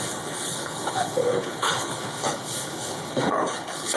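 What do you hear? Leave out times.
Ceramic dinner plates being handled.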